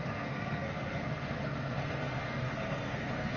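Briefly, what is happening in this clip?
A motor running steadily: an even hum with a hiss over it.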